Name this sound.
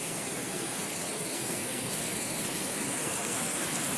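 waterfall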